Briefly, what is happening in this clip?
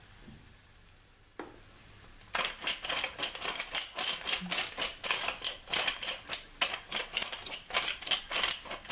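Hand-turned pepper mill grinding black pepper over a frying pan.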